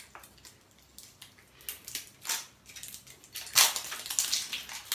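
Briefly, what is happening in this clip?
Small plastic slime pots being handled and opened by hand.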